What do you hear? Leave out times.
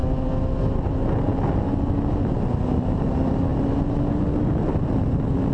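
Kawasaki ZX-6R inline-four engine accelerating hard.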